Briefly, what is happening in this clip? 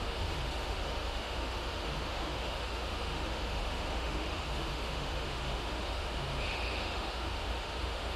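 Steady background hiss with a low hum and no distinct events: the room tone of a phone microphone in a quiet room.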